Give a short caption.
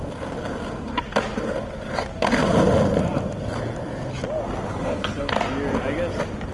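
Skateboard tricks on concrete.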